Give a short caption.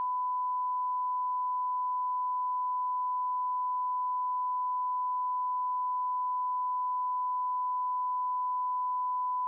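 Continuous 1 kHz sine-wave test tone, one steady pure pitch: the reference line-up tone that accompanies a broadcast test card.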